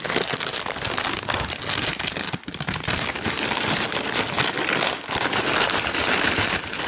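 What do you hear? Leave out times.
Close-miked crunching and chewing of crisp food, including potato chips.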